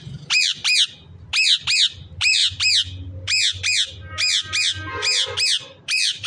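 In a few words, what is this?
parakeet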